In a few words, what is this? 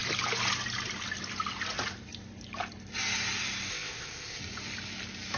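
water pouring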